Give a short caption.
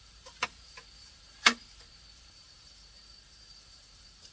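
A patio parasol being closed and folded.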